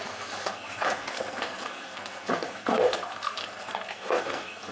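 A dog eating raw minced meat from a plastic bowl, its muzzle pushing the bowl so that it knocks and scrapes on the tiled floor at irregular intervals.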